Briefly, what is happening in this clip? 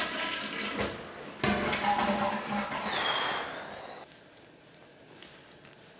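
Toilet flushing.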